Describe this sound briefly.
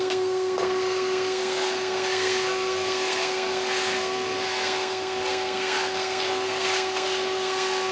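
Philips Universe FC9004 bagged vacuum cleaner's 1700 W motor running steadily with a whine and a rush of air.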